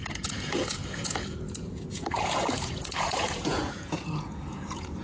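River water sloshing and splashing around a person wading, with several sharp clicks as a knife pries at an oyster shell over a plastic tub.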